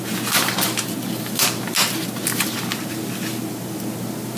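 A few sharp clicks and crackles of a vinyl backsplash sheet being handled and positioned against the wall, the loudest two close together about one and a half seconds in.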